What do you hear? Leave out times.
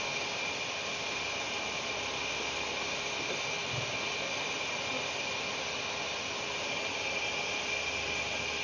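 A motor runs steadily with a whooshing rush and a constant high whine, without changing throughout.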